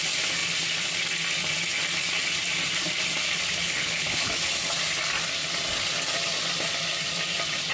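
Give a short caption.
Chicken pieces sizzling as they fry in olive oil in a pot.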